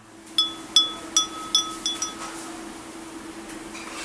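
A small metal bell or chime rings about six times in quick succession, the strikes coming a little faster towards the end and the ringing dying away after two to three seconds, over a faint steady low hum.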